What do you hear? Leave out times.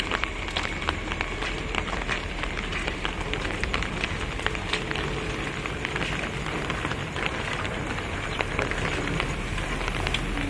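Light rain, a night drizzle, falling steadily, with many small drops tapping in irregular scattered clicks.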